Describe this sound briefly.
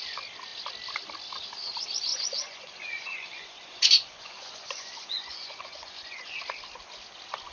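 Birds chirping.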